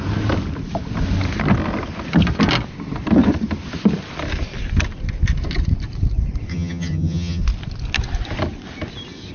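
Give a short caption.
Handling noise from fishing in a plastic kayak: scattered clicks and knocks of rod, baitcasting reel and hull over a low rumble.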